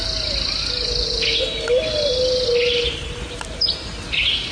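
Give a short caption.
Wild birds calling repeatedly in short high chirps, over stretches of high buzzing trill and a lower warbling whistle. A few light ticks come from a knife cutting fresh turmeric root on a wooden chopping board.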